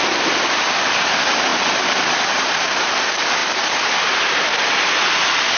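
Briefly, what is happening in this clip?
Heavy downpour: a steady, dense rush of rain on the road and surroundings. Buses running and passing are faint beneath it.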